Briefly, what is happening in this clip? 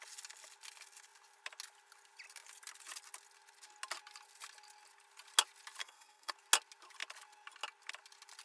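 Plastic cling film being stretched and pressed over shelf items, crinkling in irregular sharp crackles and clicks, over a faint steady hum.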